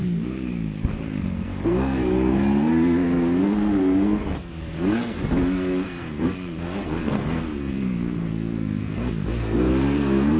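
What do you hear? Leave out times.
Motocross bike engine, heard from on the bike, revving up and falling back over and over as the rider accelerates, shifts and backs off through the track's turns and jumps.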